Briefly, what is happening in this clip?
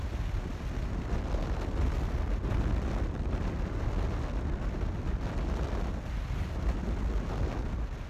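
Wind buffeting the microphone in a loud, steady rush with deep rumble, along with road noise from a moving car, recorded from the car's open window.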